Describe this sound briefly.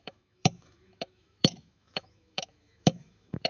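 Hammer striking a steel punch held in the bore of a tractor's cast front wheel hub, working on the bearing race.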